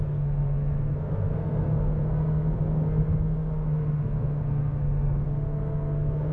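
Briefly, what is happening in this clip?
2008 Mazda MX-5 Miata's 2.0-litre four-cylinder engine pulling at steady revs in third gear, heard from inside the cabin: a steady drone at one pitch over road noise.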